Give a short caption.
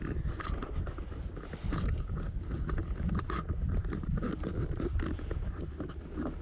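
Footsteps walking through long dry grass, with rustling of clothing and camera gear at each stride.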